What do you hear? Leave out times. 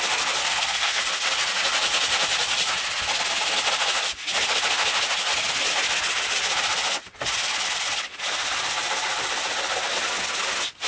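Hand-sanding an old wooden tabletop with sandpaper on a block.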